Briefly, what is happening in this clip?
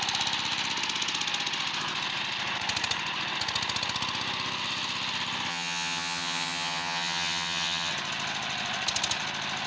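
LD 25 hp single-cylinder diesel engine running fast with a rapid, even knocking of firing strokes.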